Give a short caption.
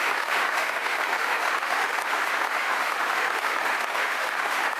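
Audience applauding steadily, a dense clatter of many hands clapping at once.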